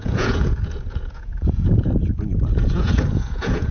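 Radio-controlled rock crawler's electric motor and geared drivetrain whirring as it crawls slowly up a rock face, with irregular wind buffeting on the microphone.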